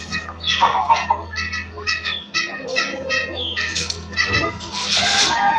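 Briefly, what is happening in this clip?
Chickens clucking in a rapid string of short calls.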